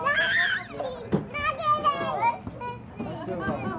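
Young children's voices calling out and chattering as they play, with one sharp click or knock about one and a half seconds in.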